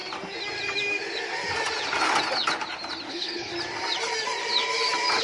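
Birds chirping rapidly, a steady stream of short high falling chirps with a few held notes beneath. Now and then bamboo strips click and rustle as a basket is woven.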